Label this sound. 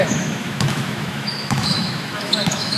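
basketball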